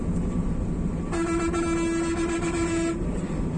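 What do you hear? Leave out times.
Volvo B11R coach driving at speed, heard from the driver's cab, with a steady engine and road rumble.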